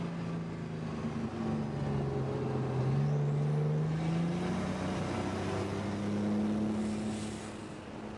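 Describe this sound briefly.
GMC Syclone's turbocharged V6 heard from inside the cab under hard track driving, the revs climbing under acceleration and falling back at shifts and corner entries several times over.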